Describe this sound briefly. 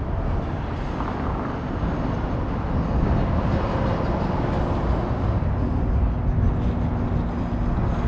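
A car running.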